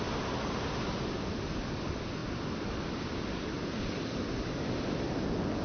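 Ocean surf breaking and washing up the beach around the listener: a loud, steady rush of water.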